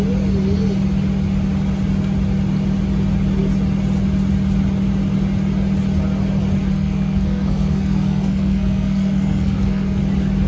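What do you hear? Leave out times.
Steady vehicle drone: a constant low hum over an even rumble, unchanging throughout.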